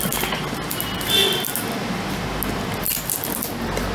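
Thin plastic water bottle crinkling and crackling as it is gripped and turned in the hand, with a cluster of sharp clicks about three seconds in.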